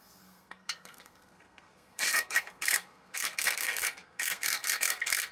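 Cordless impact driver with a deep socket hammering in a string of short bursts, starting about two seconds in, as it quickly snugs a nut onto a carriage bolt through a rubber bumper pad. It is run fast so the carriage bolt does not spin in its hole.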